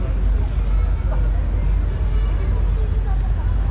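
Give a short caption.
Busy street ambience: indistinct voices of passers-by talking over a steady low rumble of traffic and city noise.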